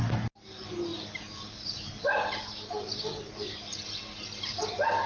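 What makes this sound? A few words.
animal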